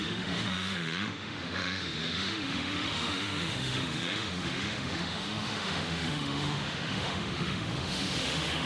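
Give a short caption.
Yamaha YZ125 two-stroke motocross engine, with a VH expansion-chamber exhaust, being ridden hard. Its pitch repeatedly climbs and drops as it revs out and shifts through the gears.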